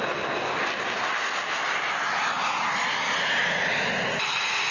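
F-35B Lightning II's single F135 turbofan jet engine noise as the jet climbs out just after takeoff, a steady, broad rushing sound with a slow shift in pitch as it passes. The sound changes abruptly about four seconds in.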